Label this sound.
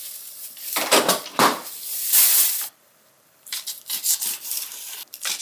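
kitchen sink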